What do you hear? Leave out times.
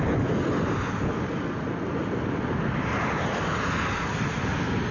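Finnair ATR 72-500's twin turboprop engines and propellers on landing approach, a loud steady drone.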